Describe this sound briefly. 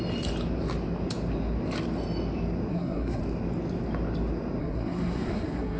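Close-up eating of instant yakisoba noodles off a fork.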